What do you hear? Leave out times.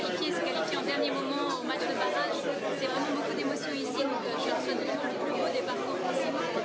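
Speech: a woman talking over the background chatter of many voices.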